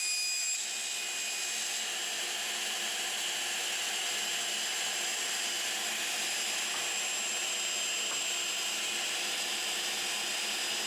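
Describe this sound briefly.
Table saw running and cutting through plywood sheet, a steady high blade-and-motor whine under the cutting noise.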